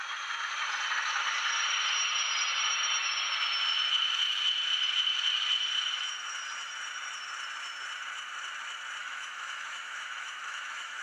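Zimo DCC sound decoder playing a Class 40 diesel engine sound through the N gauge model's small built-in speaker: a rattling engine note with a steady high whistle over it. It is loud for about the first six seconds, then drops to a quieter idle as the locomotive comes to a stop.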